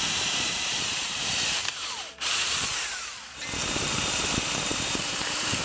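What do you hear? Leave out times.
Electric drill boring into a small aluminium block held in a vise, running in several bursts with short pauses.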